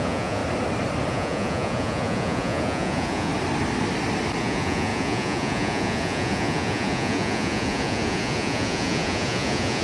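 Waterfalls of the Big Sioux River: whitewater rushing steadily over rock ledges and cascades.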